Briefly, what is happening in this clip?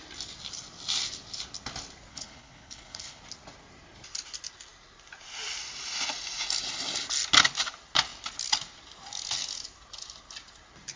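Trials bike hopping on stone blocks: irregular knocks and clicks of the tyres and bike landing on rock.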